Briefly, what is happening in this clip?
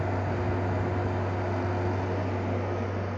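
Milk chiller's refrigeration unit running while it is charged with refrigerant gas.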